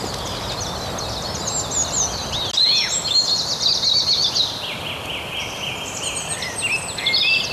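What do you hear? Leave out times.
Dawn birdsong: several small songbirds chirping and trilling on and off over a faint steady hiss.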